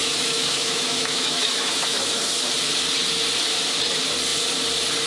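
Pork belly and pickled mustard greens sizzling in a hot wok as they are stir-fried: a steady, loud hiss with a faint steady hum underneath.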